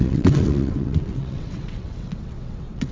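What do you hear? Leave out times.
Bodies and bare feet thudding on a sports-hall floor during karate partner work.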